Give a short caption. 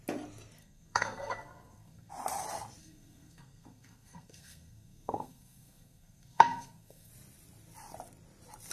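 Risen dough being kneaded by hand in a glass bowl: irregular soft knocks and taps of dough and fingers against the glass, a few of them louder.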